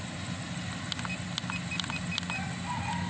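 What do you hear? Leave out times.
Steady motor hum, with a constant low drone and a faint high whine.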